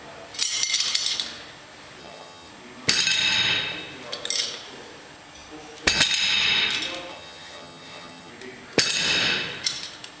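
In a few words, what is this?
weight plates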